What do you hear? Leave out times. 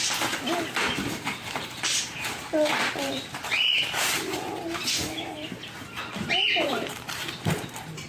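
Gift-wrapping paper crinkling and rustling as a present is handled and torn open, in many short crackles.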